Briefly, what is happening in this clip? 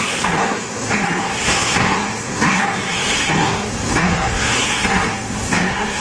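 Steam engines hissing.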